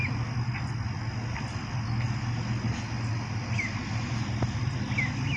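Ducklings giving a few short, high, falling peeps: two right at the start, one about three and a half seconds in and two close together near the end. A steady low hum runs underneath.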